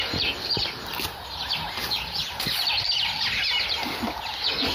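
Small birds chirping in clusters of quick, high, falling notes, with a few faint snaps as leaves are picked off a hedge.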